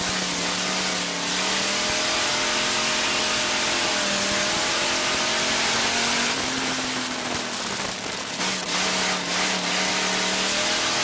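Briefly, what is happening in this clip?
Dirt-track race car's engine heard from inside the car, its pitch rising and falling again and again as the driver gets on and off the throttle around the oval, over a loud steady rush.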